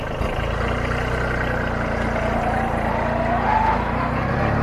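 Kubota A211N mini tractor's diesel engine running steadily as the tractor drives off, with a tone that rises in pitch about midway through.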